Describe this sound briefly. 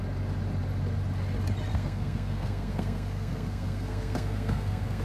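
Miniature park railroad train running steadily, heard from an open passenger car: a continuous low rumble with a few scattered sharp clicks.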